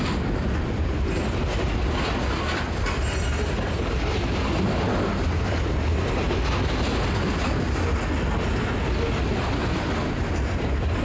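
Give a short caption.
Freight train cars, mostly covered hoppers, rolling past at close range: a steady, loud rumble of steel wheels on the rails.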